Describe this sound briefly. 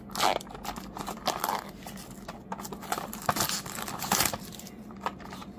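A small cardboard model-car box being handled and opened by hand: crinkling and tearing of card with scattered clicks, in bursts.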